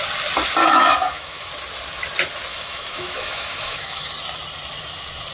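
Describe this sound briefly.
Chicken curry boiling in a steel pot as the steel lid is lifted off.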